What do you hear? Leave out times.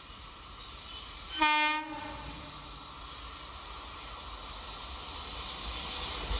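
Indian Railways train on the Mysore–Bangalore line.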